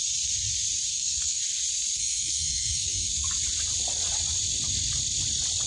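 Steady chorus of insects in summer woodland: a continuous high buzz that holds at the same level throughout, over a faint low rumble.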